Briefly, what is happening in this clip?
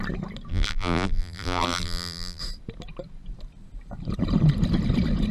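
Scuba diver breathing through a regulator underwater: a short hissing inhale.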